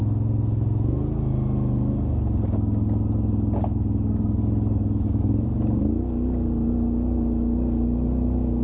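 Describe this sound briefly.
ATV engine running steadily and revving up several times under throttle.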